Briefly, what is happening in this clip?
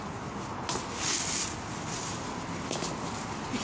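Tennis balls struck by rackets and bouncing on a hard court during a rally.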